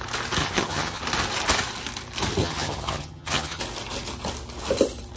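Packaging crinkling and rustling in irregular crackles as a package is opened and its contents handled, with a brief lull about three and a half seconds in.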